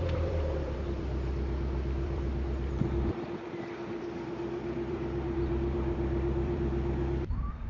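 Narrowboat engine running steadily, its low note dropping away briefly about three and a half seconds in and then returning; the sound cuts off suddenly near the end.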